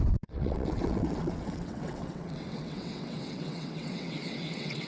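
A loud low rumble on the microphone cuts off suddenly about half a second in. Then comes the steady rush of flowing river water, with a higher steady hiss joining about halfway through.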